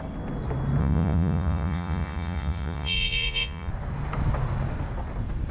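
Loud Bicycle Mini car horn on a bicycle honked twice in short blasts, once right at the start and once about two and a half seconds in, over wind and crowd noise.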